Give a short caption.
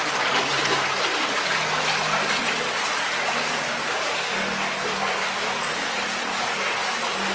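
Heavy tropical rain pouring down, a steady dense hiss.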